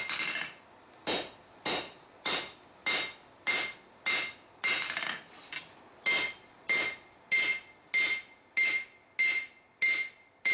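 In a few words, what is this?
hammer on anvil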